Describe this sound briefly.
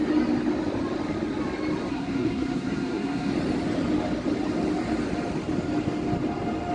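Deutsche Bahn ICE high-speed train moving along the platform close by: the rush of the carriages under several steady whining tones from its electric traction equipment, growing louder.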